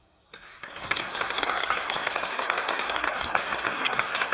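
Audience applause breaking out about half a second in, after the tail of the choir's final chord has died away, then continuing as steady, dense clapping.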